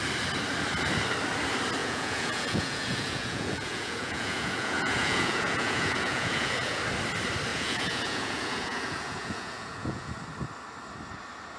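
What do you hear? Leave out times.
Freight train of intermodal container wagons, hauled by a Vectron electric locomotive, running past.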